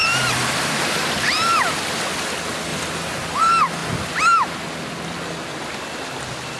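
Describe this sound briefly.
Kawasaki STX-15F jet ski's four-stroke four-cylinder engine running, its pitch rising and falling as the throttle changes, over a constant hiss and rush of spray and water.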